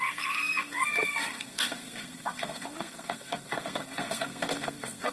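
A faint pitched animal call, about a second and a half long, shortly after the start, followed by scattered light clicks and taps.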